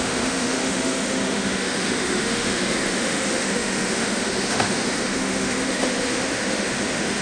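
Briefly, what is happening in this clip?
Robot vacuum running steadily over a tile floor, a constant motor and brush hum with a couple of faint clicks.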